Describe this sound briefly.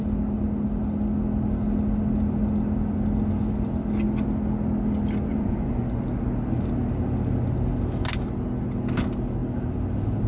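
Car cabin noise while driving.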